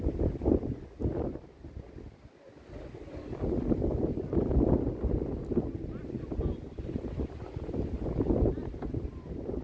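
Wind buffeting the microphone in uneven gusts, easing off briefly about one and a half to two and a half seconds in, with faint voices mixed in.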